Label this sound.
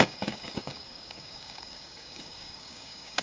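chopping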